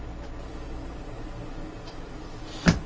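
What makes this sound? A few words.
desk clicks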